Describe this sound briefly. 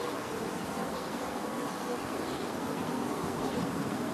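Bees buzzing in the flowering shrubs, a faint, wavering low hum.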